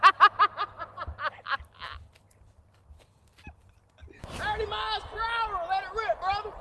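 A man laughing in quick, rhythmic bursts, then after a short lull a sharp knock and more drawn-out laughing or hooting from a voice, with a brief click near the end.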